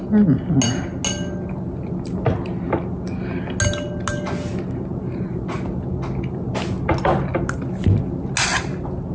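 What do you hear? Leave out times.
Metal spoon clinking and scraping against a ceramic bowl and plate: irregular sharp clinks, some ringing briefly, with chewing between them.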